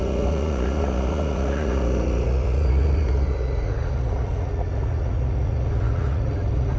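Twin-cylinder adventure motorcycle engine running under load while riding up a gravel road, with the engine note dropping about two seconds in and then holding steady.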